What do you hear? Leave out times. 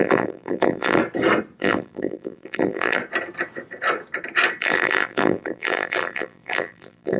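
Drop-forged steel parts of a J.H. Williams No. 16 Vulcan chain pipe wrench clinking and rattling as the jaws are handled and the pivot bolt is fitted.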